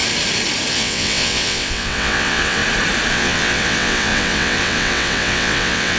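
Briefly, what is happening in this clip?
New Holland CR8070 combine harvester running steadily under load while harvesting corn, a continuous machine noise with no rhythm.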